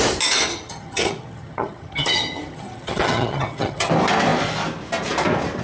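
Kitchen pots, pans and plastic bowls clattering as they are put away into a drawer and cupboard. It is a string of knocks and clanks, the loudest about two and a half seconds in, with a short metallic ring about two seconds in.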